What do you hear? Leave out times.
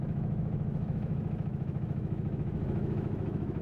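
Engine of a wooden river passenger boat running steadily under way, an even rapid throb.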